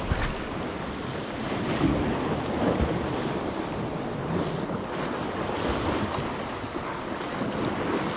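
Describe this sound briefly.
Ocean surf breaking and washing against jetty rocks, with wind buffeting the microphone.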